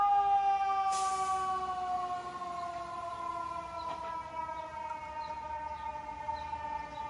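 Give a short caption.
FDNY fire engine's mechanical siren winding slowly down in pitch.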